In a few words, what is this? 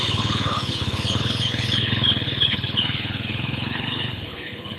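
motorcycle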